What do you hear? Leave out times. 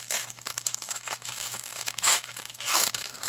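Foil wrapper of a 2018 Select football card pack being torn open and crinkled in the hands.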